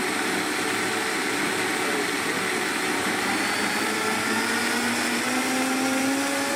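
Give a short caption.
High-powered countertop blender running on its smoothie setting, puréeing fruit and leafy greens. It comes on at once.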